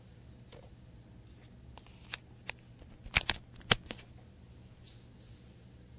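Steady low hum with a short flurry of sharp clicks and taps a little before the middle, the loudest two about half a second apart.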